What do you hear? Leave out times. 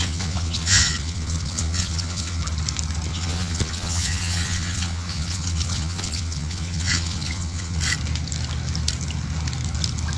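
Heavy rain falling steadily, a constant wet hiss with water sloshing, and a few short sharp ticks scattered through it.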